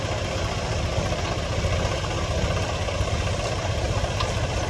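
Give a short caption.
Tractor diesel engine idling steadily.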